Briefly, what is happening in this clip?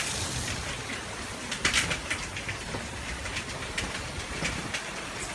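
Shallow water in a concrete river channel running over a low step, with a drain outlet spilling in: a steady rushing hiss, with scattered sharp clicks throughout.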